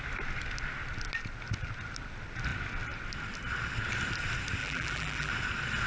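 Dog sled gliding over snow behind two running dogs: a steady rushing noise, with a sharp knock about a second in and a few fainter clicks.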